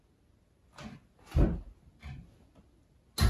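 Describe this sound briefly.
A few soft knocks.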